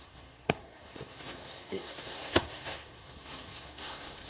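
Thin plastic carrier bag rustling and crinkling as it is handled, with two sharp clicks or knocks about two seconds apart.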